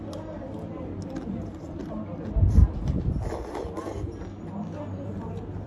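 A mouthful of khao soi egg noodles being slurped and chewed close to the microphone, with scattered small clicks. There is one loud low thump a little before halfway through.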